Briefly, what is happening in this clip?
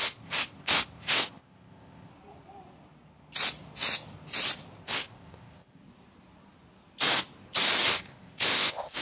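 Aerosol can of Maxima chain degreaser sprayed onto a motorcycle drive chain, hissing in short bursts. The bursts come in three runs of several each, and the last run's bursts are longer.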